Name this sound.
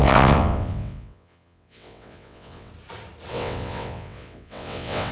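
wood handling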